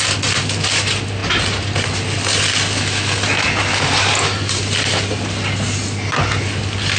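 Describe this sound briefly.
Kitchen clatter: irregular knocks and clicks of items being picked up and set down on a worktop, over a steady low hum.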